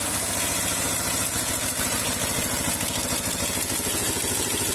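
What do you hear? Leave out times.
Kubota compact tractor's diesel engine, freshly started after a fuel filter housing repair.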